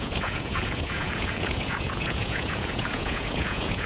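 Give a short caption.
Road and wind noise from a moving vehicle, with wind buffeting the microphone and many short, irregular crackles.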